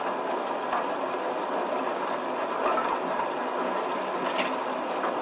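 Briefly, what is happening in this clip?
Vessel pushing through broken ice floes: a steady, dense crackling and scraping of ice against the hull over the noise of the ship under way.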